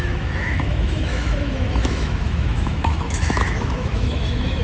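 A single sharp tennis ball strike about three seconds in, over a steady low background hum.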